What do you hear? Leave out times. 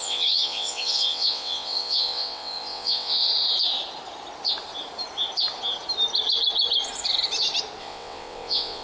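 Birds chirping and singing: short high-pitched phrases one after another.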